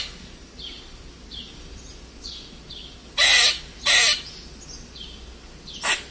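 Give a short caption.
Great argus pheasant giving loud, harsh calls.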